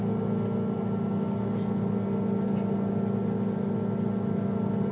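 Ferry's engines running, heard inside the passenger cabin as a steady low hum with several constant tones and no change in pace.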